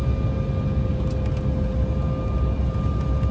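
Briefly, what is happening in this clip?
Cabin noise of an Embraer E175 airliner on descent: a steady rumble of airflow and its twin turbofan engines.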